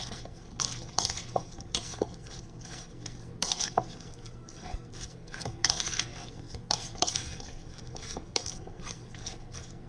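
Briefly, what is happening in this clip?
A utensil stirring raw beef chunks, onion and green onion with sauce in a plastic bowl.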